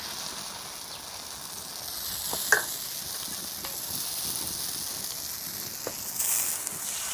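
Puda batter frying in oil on a hot tawa griddle: a steady sizzle, with a few light clicks and a short louder patch late on.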